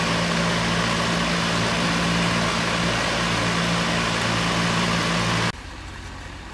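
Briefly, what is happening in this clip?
Battery-powered electric fan running close by.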